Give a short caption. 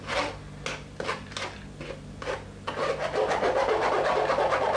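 Blended cucumber pulp being scraped and pressed through a mesh strainer to force the juice out.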